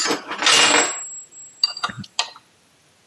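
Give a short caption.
Metal tools being handled at the bench.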